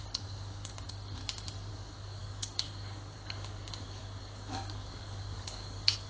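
Hot oil bubbling and crackling in an iron kadai on a gas stove, with irregular sharp pops over a steady low hum.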